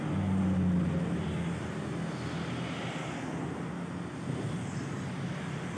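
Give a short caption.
Road traffic passing close by: cars, motorcycles and trucks go by one after another, each swelling and fading.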